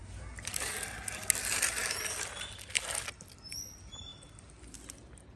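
Thin plastic food tray crinkling and clicking as it is handled and set down on paving stones, for about two and a half seconds, then a few faint high bird chirps.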